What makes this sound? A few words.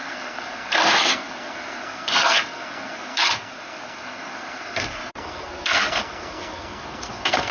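hand tool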